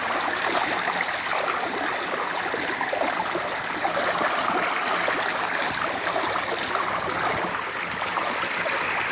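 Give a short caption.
Water running steadily through a shallow hatchery raceway, with an even babble and no pauses.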